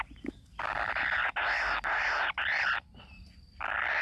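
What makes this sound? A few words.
kingfisher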